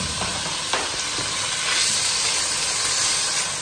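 Freshly added chicken strips sizzling as they fry in hot oil with onion and garlic-ginger paste: a steady high hiss, with a couple of faint clicks about one and two seconds in.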